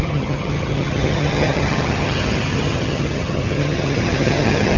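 Steady wash of ocean surf on a beach, with wind buffeting the microphone.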